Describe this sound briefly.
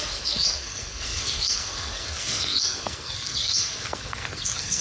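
Rural birdsong.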